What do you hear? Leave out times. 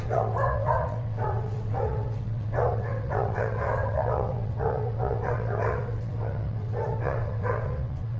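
Rottweiler panting and sniffing in short spells as it works a scent search, over a steady low hum.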